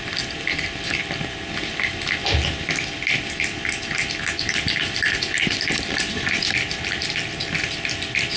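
Domestic cat eating from a plastic bowl: faint, quick, irregular little clicks and smacks of chewing and licking, with one sharper click right at the start.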